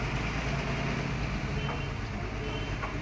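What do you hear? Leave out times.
Road vehicle engines running in street traffic: a low, steady engine hum, with voices faintly in the background.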